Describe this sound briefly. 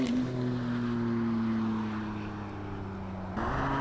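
BMW M2 Competition's S55 twin-turbo straight-six, with catless downpipes and the stock muffler, accelerating hard in several pulls, its pitch climbing and dropping back at each upshift.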